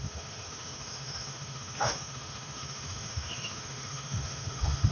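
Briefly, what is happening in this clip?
Broom sweeping dry leaves and grit across packed dirt.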